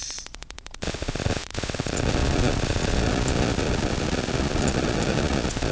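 Steady static hiss and mains hum, probably from the recording microphone, becoming louder and denser about one and a half seconds in.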